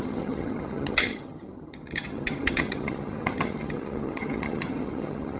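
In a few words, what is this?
handling noise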